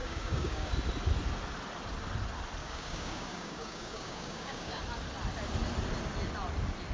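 Outdoor street ambience: indistinct talk of passers-by over a steady low rumble, easing a little in the middle.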